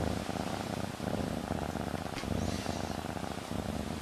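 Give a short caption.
Domestic cat purring steadily, a low rhythmic rumble, while being handled.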